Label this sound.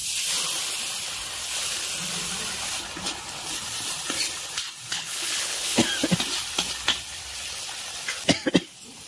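frying food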